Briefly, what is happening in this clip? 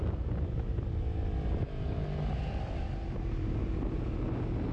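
Yamaha MT-10 SP's crossplane inline-four engine ridden slowly, its note falling and rising with throttle and gear changes.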